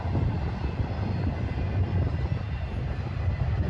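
Double-stack container cars of a freight train rolling past, their wheels on the rails making a steady low rumble.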